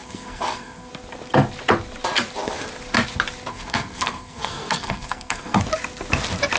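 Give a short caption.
Irregular clicking and knocking as one-handed trigger bar clamps are set and squeezed tight across a freshly glued chair back.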